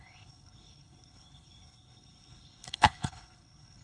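A short clatter of sharp wooden knocks about three seconds in, one much louder than the rest, as an improvised deadfall trap's board drops onto its sticks. Steady high insect buzz underneath.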